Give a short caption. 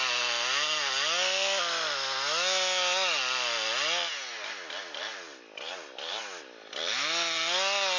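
Husqvarna two-stroke chainsaw cutting into a large sycamore trunk at full throttle, its engine pitch repeatedly sagging under load and recovering.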